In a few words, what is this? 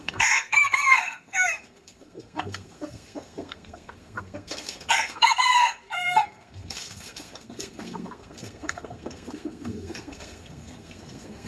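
rooster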